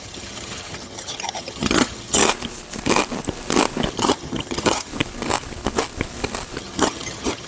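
A priest chewing the communion host (a thin unleavened wafer): faint, irregular crunches that begin about one and a half seconds in, over a hushed room.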